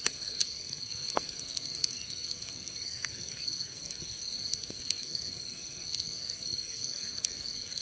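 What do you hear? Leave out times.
A steady night chorus of crickets, a high pulsing trill, with scattered sharp crackles and pops from a campfire burned down to glowing embers.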